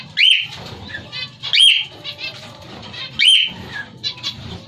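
Caged pet birds, lovebirds, cockatiels and finches, calling. Three loud, sharp calls about a second and a half apart, each rising then falling in pitch, sound over a constant soft, high chirping.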